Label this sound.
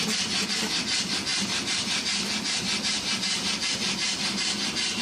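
model train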